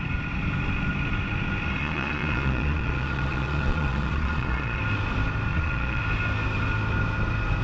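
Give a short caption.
1976 Suzuki GT185's two-stroke twin engine running while the motorcycle is ridden, its note rising and falling a few times with the throttle.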